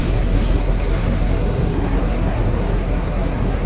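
Mitsubishi L200 Storm 2.5-litre diesel engine idling steadily just after starting, heard from inside the cab. The engine itself sounds normal.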